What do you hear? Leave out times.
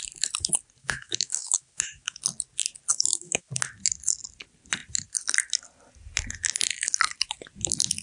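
Wet mouth sounds right against a binaural microphone's silicone ear: lips and tongue mouthing and kissing it in a run of sharp wet clicks and smacks.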